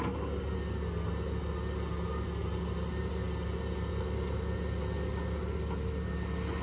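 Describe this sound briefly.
Hydraulic excavator's diesel engine running steadily with a low drone.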